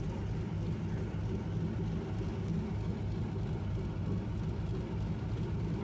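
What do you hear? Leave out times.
V8 airboat engine and propeller running steadily with a low, even drone.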